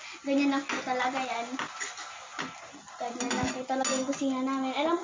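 A spatula scrapes and clicks against a frying pan where pancake batter sizzles, with a child's wordless humming over it.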